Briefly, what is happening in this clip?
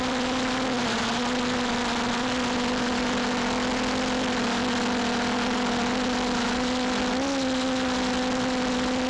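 A multirotor's motors and propellers heard through its onboard camera's microphone.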